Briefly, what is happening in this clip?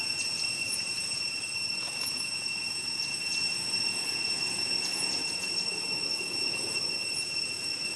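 Steady, high-pitched insect drone: an unbroken whine with a fainter, higher tone above it, and a few faint clicks.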